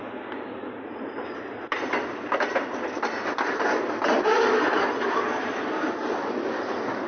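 Freight train cars rolling past close by, the wheels clacking and rattling over the rails with a steady rumble of rolling noise. It gets louder, with sharper knocks, about two seconds in.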